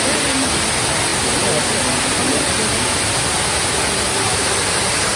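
Tall waterfall pouring down a rock cliff: a steady, even rush of falling water.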